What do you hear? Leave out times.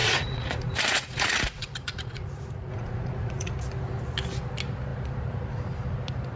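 Hand tools being handled on a metal bench.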